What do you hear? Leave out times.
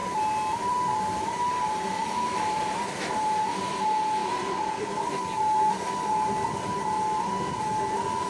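Two-tone warning alarm of a shipyard gantry crane sounding steadily, switching quickly back and forth between a high and a low note, over a steady low machinery hum. The alarm signals that the crane is moving a suspended load.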